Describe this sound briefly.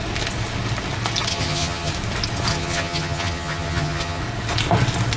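Lotus-root pancake batter sizzling in oil in a nonstick frying pan as spoonfuls are dropped in, the hiss swelling now and then. A few sharp clicks of the metal spoon against the pan.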